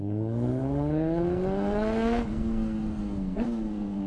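Motorcycle engine accelerating. Its pitch climbs steadily for about two and a half seconds, then drops sharply at an upshift and holds, with a quick rise and fall near the end. A steady rush of wind noise runs underneath.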